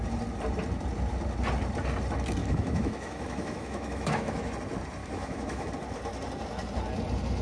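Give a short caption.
Compact hydraulic excavator digging.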